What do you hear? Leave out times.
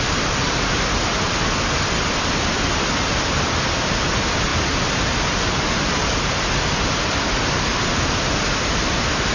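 Waterfall pouring: a loud, steady rush of falling water that does not change.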